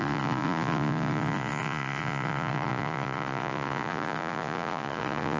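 A motor vehicle running, with a steady engine hum under dense road and traffic noise. The sound starts abruptly.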